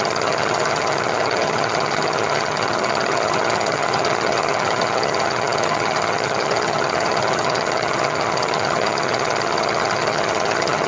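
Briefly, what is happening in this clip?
Super 8 film projector running steadily: the even whirr and fast mechanical chatter of its motor and film-advance mechanism, with no sound from the trains on screen.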